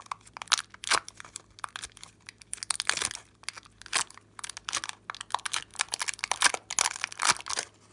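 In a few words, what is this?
plastic tray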